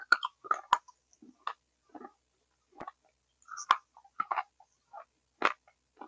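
Close-miked wet chewing and mouth clicks from eating a soft, crumbly mush by the spoonful, in short irregular bursts with dead silence between. The headphone microphone is failing, gating and distorting the mouth sounds into a gurgling.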